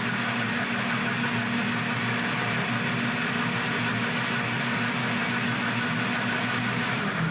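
Philco countertop blender running steadily at full speed, mixing liquid chocolate cake batter, and switched off near the end.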